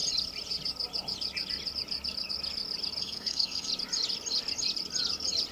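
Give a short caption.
A steady, high, rapidly pulsing insect trill.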